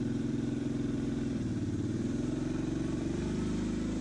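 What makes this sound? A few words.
ATV engine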